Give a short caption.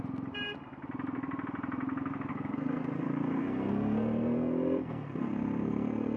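Bajaj Pulsar F250's single-cylinder engine accelerating through the gears.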